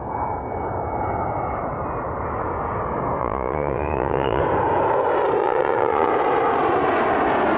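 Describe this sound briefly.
Jet engine noise from F-35 Lightning II fighters on a gear-down formation approach.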